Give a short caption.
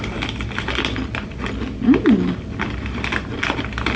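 Cheddar Doritos tortilla chips being bitten and chewed.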